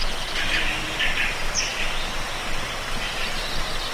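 Small birds chirping faintly a few times over a steady rushing noise.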